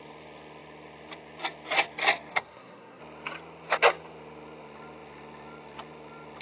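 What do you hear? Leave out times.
JCB 3DX backhoe loader's diesel engine running steadily while the backhoe digs.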